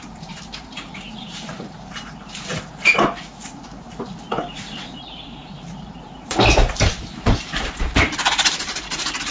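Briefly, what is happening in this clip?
Motorcycle sprocket carrier being handled and cleaned over a plastic parts tray. A few light clicks come first.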